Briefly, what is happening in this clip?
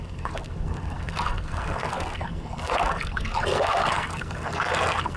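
Water splashing and trickling in irregular surges, over a steady low hum.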